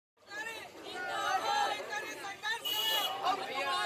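A crowd of people chattering, many voices talking over one another. The sound drops out for a moment at the very start, then the chatter comes in.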